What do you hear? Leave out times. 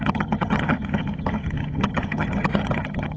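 A vehicle travelling over hard, cracked dry-lakebed ground: a steady low rumble with many small ticks and rattles throughout.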